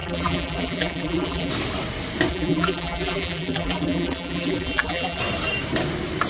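Chilli chicken gravy sizzling in a black wok as it is reheated, stirred with a long steel ladle that scrapes and clinks against the pan again and again.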